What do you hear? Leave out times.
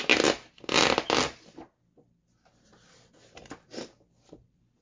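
A paper page being torn out of a craft book.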